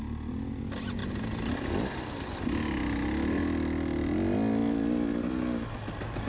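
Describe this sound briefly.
KTM 300 XC two-stroke dirt-bike engine heard from on the bike.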